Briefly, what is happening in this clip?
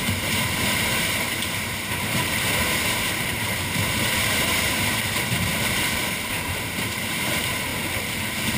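Steady rush of wind and water around a Wharram Tiki 38 catamaran sailing fast through choppy sea, with wind buffeting the microphone in gusts.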